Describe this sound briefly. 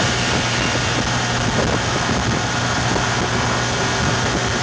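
Yamaha FZ150i's single-cylinder four-stroke engine running steadily at about 8,000 rpm while cruising at highway speed, with wind noise over it.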